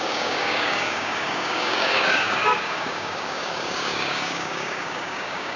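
Road traffic passing close by, with a short vehicle horn toot about two seconds in.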